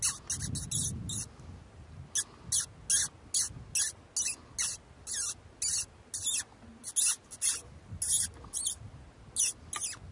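Predator call playing rodent distress squeaks: a long run of short, high-pitched squeaks in irregular bunches, the kind of sound used to lure a coyote in.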